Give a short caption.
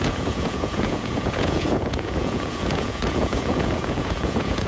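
Passenger train coach running at speed, heard from an open window: wheels rumbling on the rails with irregular knocks, wind buffeting the microphone, and a faint steady high whine underneath.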